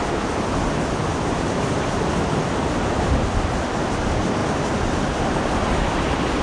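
Steady rush of a waterfall, an even roar of falling water with no break.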